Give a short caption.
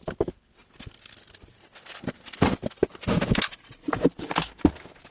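Cordless drill driving a hole saw through a plywood bench top.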